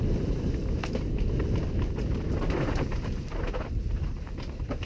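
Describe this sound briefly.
Downhill mountain bike ridden fast over a rough dirt trail, heard from an on-board camera: a constant loud rumble of wind buffeting the microphone and tyres on dirt, with frequent knocks and rattles of the bike over bumps.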